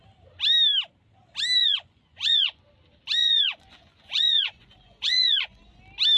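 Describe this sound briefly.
Newborn kitten mewing over and over, calling for its mother.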